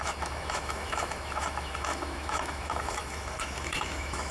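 Small irregular clicks and taps of a screwdriver driving a screw into the plastic base of an exterior twin-lamp security light. Near the end come two sharper clicks as the fixture is handled and a lamp holder is swivelled.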